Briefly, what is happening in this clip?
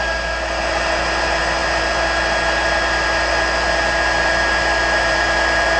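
Stampin' Up! heat tool for embossing running steadily, its fan blowing hot air with a constant hiss and a steady high whine while it melts silver embossing powder on card stock.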